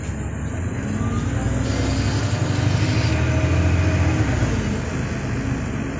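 Alexander Dennis Enviro400 double-decker bus with a Voith automatic gearbox, heard from inside the lower deck while moving: a rushing roar from the engine cooling fan over the low drone of the engine and driveline. It grows louder to a peak about three and a half seconds in, then eases off.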